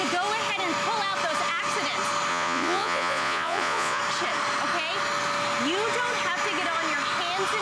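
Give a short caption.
Bissell Spot Clean Pro portable carpet deep cleaner running with a steady motor whine and suction hiss as its hand tool scrubs a spill out of the carpet.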